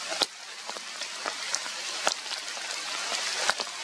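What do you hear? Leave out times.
Steady rain falling, with many separate drops tapping sharply close by.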